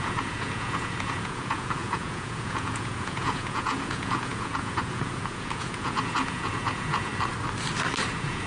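A pen writing on paper: faint, irregular small scratches and taps of the pen tip as words are written, with one sharper tick about seven and a half seconds in.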